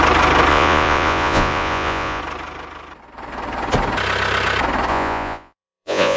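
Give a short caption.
A small motor or engine running with a dense, fast-rattling buzz.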